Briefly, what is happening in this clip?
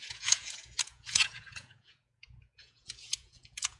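Small sharp clicks and light plastic taps from fingers working the laptop's flex-cable connectors, opening a connector latch and sliding a ribbon cable out.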